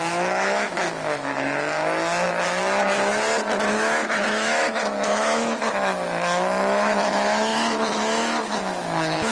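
Ram heavy-duty pickup's Cummins diesel revving up and down again and again during a burnout, with the rear tyres spinning and squealing on the pavement. Near the end the revs hold steady.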